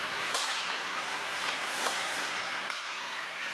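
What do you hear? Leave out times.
Ice hockey game: skates scraping on the ice under a steady rink hiss, with several sharp cracks of sticks striking the puck.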